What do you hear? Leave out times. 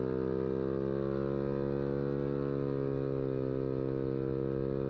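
Honda Beat automatic scooter's stock engine breathing through an aftermarket racing exhaust: the exhaust note rising and falling with the throttle.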